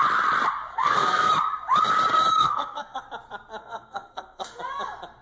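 A woman screaming three times in quick succession, loud and high, startled by a scare, then a run of short quick cries.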